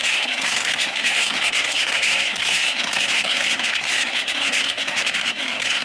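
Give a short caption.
Specialized Epic Pro mountain bike descending a dirt and gravel trail at speed: the tyres crackle over loose dirt and stones while the frame and drivetrain rattle.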